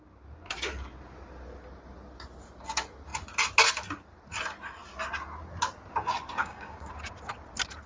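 Small clicks, taps and light metallic rattles of electrical wires and tools being handled, over a low steady hum.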